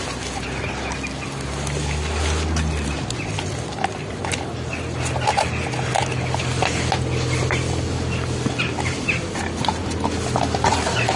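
Nine-month-old Rottweiler gnawing a raw pork bone: chewing with sharp clicks and cracks of teeth on bone, coming thicker from about halfway through, over a faint low hum.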